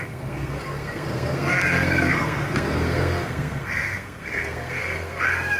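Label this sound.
animal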